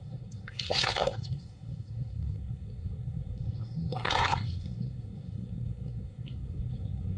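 A hand groping and stirring through muddy water in a small water-filled hole, with two short splashes, about a second in and again about four and a half seconds in.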